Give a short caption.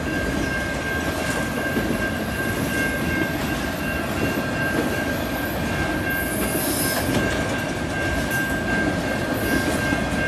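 Freight train's boxcars and autorack cars rolling past, a steady, loud noise of wheels on rail with a thin steady high squeal over it.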